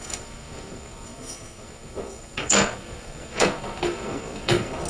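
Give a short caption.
Wooden front door being opened: a few sharp clicks and knocks from its handle and latch, mixed with footsteps.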